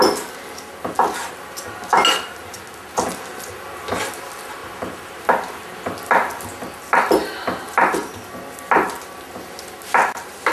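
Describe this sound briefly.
Large kitchen knife chopping mozzarella into small pieces on a wooden cutting board.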